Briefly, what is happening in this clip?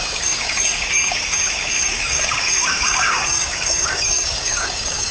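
Rainforest ambience: a brook trickling steadily, with birds calling now and then over a steady high-pitched hum.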